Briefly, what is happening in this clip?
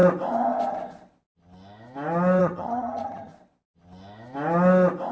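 A run of animal calls. First come four long, drawn-out calls that rise and fall in pitch.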